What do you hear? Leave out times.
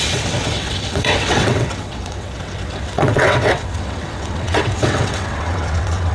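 A metal spoon stirring shredded beef in chile sauce in a clay cazuela, scraping and knocking against the pot now and then.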